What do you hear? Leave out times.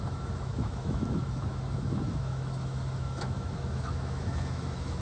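1994 Chevrolet 3500 crew cab pickup's engine idling with a steady low hum.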